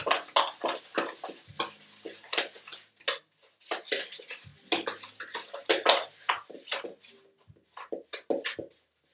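Margarine and sugar being worked together by hand in a plastic mixing bowl, creaming them until smooth: irregular short scraping and tapping sounds, several a second, with a brief pause near the end.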